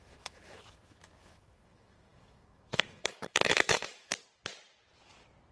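Small category 1 firework going off on the ground: a few faint pops, then about three seconds in a quick run of sharp crackling cracks lasting under two seconds.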